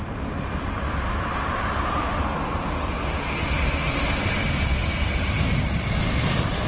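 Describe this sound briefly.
An Airbus A330-300's twin Pratt & Whitney turbofan engines at takeoff thrust, swelling from a distant rumble to a loud, steady deep rumble as the jet rolls, lifts off and climbs out.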